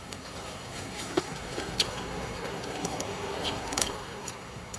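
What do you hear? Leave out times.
Close-up eating sounds: a person chewing and biting into young-jackfruit salad and crisp raw vegetables, with sharp crunches now and then over a steady low hum.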